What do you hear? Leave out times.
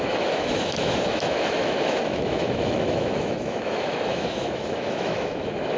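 Wind rushing over the microphone and the hiss of skis sliding on packed snow during a fast downhill run.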